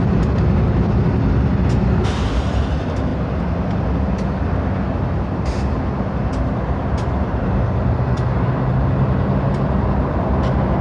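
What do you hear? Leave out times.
BNSF intermodal freight train rolling past.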